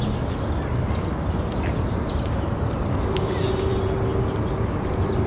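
Outdoor ambience with a steady low rumble and many small birds chirping in short high calls. A steady low tone like a hum comes in about halfway.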